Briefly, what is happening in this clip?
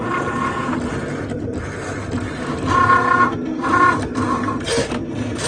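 Cricut Maker cutting cotton fabric with its rotary blade.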